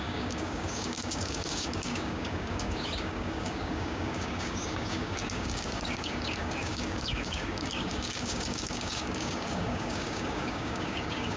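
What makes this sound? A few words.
candy wrapper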